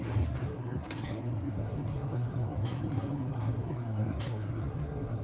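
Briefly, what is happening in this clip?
Ship engine-room machinery running with a loud, steady low drone. Scattered light clicks and knocks from metal parts being handled sit on top of it.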